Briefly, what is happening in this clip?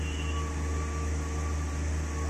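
Heavy construction machinery running steadily: a loud low hum with an even throb, and a few steady whining tones above it.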